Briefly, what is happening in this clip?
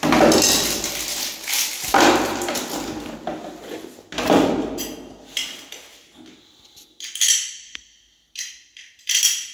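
Hand-tool work on a tiled wall.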